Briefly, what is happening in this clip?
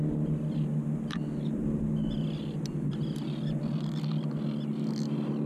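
A motorboat engine running steadily at a distance.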